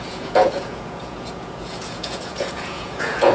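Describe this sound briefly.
Chef's knife slicing through a cooked ribeye steak on a wooden cutting board.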